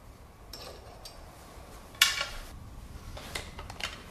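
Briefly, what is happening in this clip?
Scattered metallic clicks and clanks of milling-machine parts and tools being handled.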